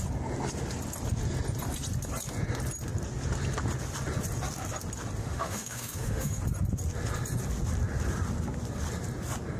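A McNab dog making vocal noises during play. They are heard over a loud, steady rushing and rustling as the camera is swung about and carried at a run.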